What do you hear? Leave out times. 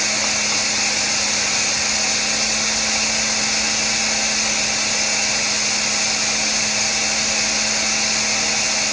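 An upholstery-cleaning extraction machine's vacuum motor running steadily, with a high-pitched whine over a low hum.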